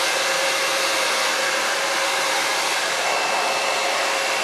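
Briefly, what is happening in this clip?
Handheld hair dryer with a comb attachment running steadily on hot air: a loud, even rush of air with a steady whine running through it.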